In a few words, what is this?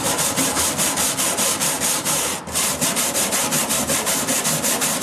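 wire brush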